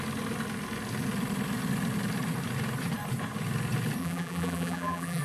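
FDM 3D printer at work, its stepper motors whirring in quickly shifting pitches as the print head moves around the part, over a steady hiss. Near the end the motors hold one steady tone for a moment, then the sound cuts off suddenly.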